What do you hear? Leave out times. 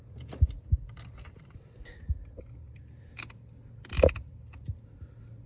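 Scattered metallic clinks and clicks of small bolts and a ratchet wrench as the ignition coil pack's hold-down bolts are dropped in and run down.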